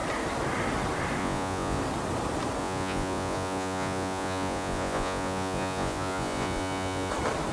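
Steady outdoor background noise with a few faint clicks. About six and a half seconds in there is a short, faint, high-pitched call.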